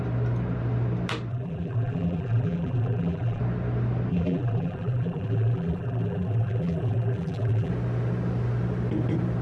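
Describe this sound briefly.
Steady low hum of a rolled-ice-cream cold plate's refrigeration unit, broken by a few sharp clicks and taps of a can and a jar on the steel plate.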